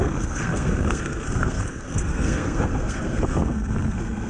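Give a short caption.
Vehicle engine running steadily under a heavy low rumble on the moving camera's microphone.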